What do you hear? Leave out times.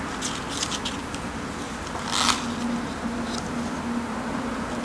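Paper pages of a spiral-bound sketchbook being handled and turned: a few short rustles and flicks.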